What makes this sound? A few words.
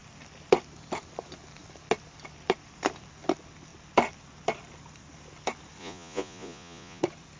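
ladle in pan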